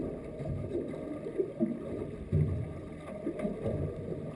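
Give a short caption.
Muffled underwater noise heard through a GoPro's waterproof housing.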